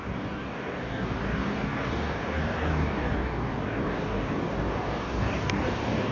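Koleje Śląskie EN75 electric multiple unit (Stadler FLIRT) running in toward the platform, a low rumble and traction hum slowly growing louder as it nears, with wind on the microphone. A brief sharp click about five and a half seconds in.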